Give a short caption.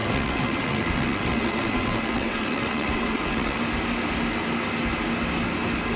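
Electric stand mixer running steadily with its wire whisk beating butter and powdered sugar into a cream.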